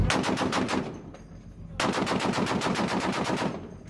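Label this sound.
machine gun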